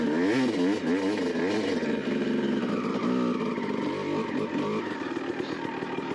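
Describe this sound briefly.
2001 Honda CR250's single-cylinder two-stroke engine revving under riding load.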